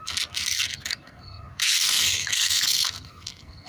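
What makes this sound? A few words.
RC car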